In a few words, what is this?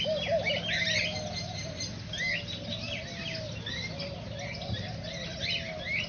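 birds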